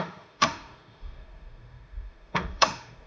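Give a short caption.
Homemade latching-reed-switch electromagnet oscillator clacking as it pulses its magnets.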